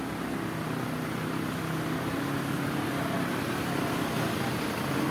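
Steady outdoor street noise over floodwater: an even noise with a low engine hum running under it.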